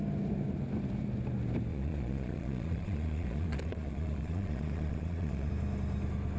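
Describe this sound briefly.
Toyota Supra's swapped-in 1UZ V8 engine, heard from inside the cabin while driving.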